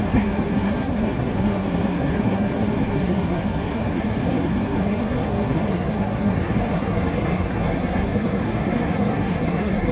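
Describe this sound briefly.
Fire engines running, a constant low drone.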